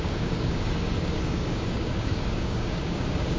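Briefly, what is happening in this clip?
Steady in-flight noise inside a Cessna Citation XLS business jet: an even rush of airflow over the airframe mixed with the hum of its engines.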